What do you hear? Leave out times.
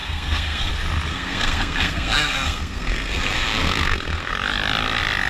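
Dirt bike engine running hard under race throttle, heard from a helmet-mounted camera, with the revs rising and falling through the gears.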